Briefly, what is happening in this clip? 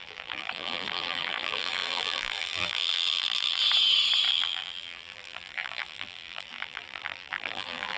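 Scuba diver breathing through a regulator underwater.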